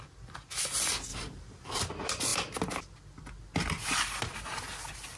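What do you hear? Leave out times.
Cardboard and paper packaging being handled: inner lids and inserts lifted and slid out, with rustling, scraping and scattered taps and clicks.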